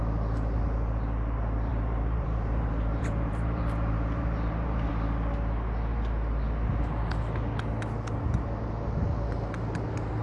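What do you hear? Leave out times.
Steady low mechanical hum under a wash of background noise.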